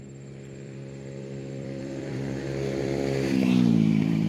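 A motor vehicle engine approaching and passing by, growing louder for about four seconds and dropping in pitch as it goes past near the end.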